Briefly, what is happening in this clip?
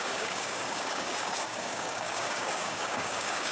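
Steady rushing hiss of open-air harbour noise, wind and water.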